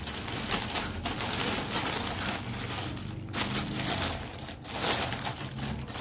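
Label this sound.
plastic bag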